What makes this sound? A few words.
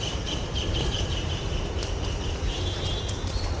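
insects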